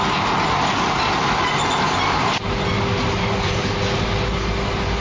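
Passenger train in motion heard from inside the coach: a steady rush of running noise from wheels and track. About two and a half seconds in it changes abruptly to a lower rumble with a steady hum.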